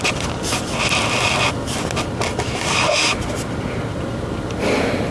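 Handling noise: fabric rustling and rubbing as the camera is moved against the bedspread and bedding, in a series of scratchy bursts that settle down about three and a half seconds in.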